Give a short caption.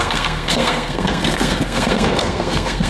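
Hands rummaging through a cardboard box and its packaging: rustling with a run of irregular knocks and taps.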